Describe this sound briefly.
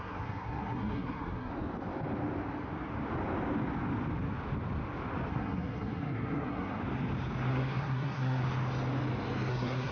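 Airbus A400M Atlas's four TP400 turboprop engines at take-off power as it lifts off and climbs out.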